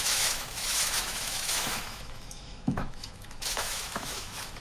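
Soft rustling and handling noise with a few light clicks, one about three seconds in and two close together near four seconds.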